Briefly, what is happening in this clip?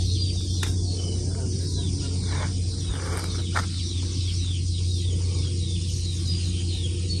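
Birds chirping in short, repeated calls over a steady low hum.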